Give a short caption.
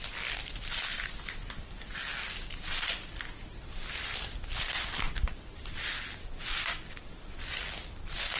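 A roll of soft white paper rubbed, scratched and squeezed with the fingertips right at the microphones.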